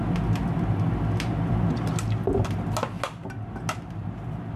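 Cooking at a pot: a steady low hum with several sharp clicks and knocks against the enamel pot.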